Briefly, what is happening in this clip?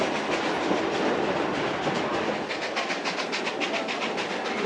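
Narrow gauge passenger train running.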